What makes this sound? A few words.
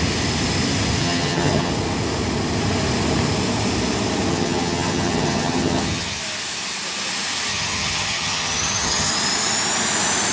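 jet engine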